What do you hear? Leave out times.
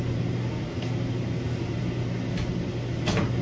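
Steady low mechanical hum in a small room.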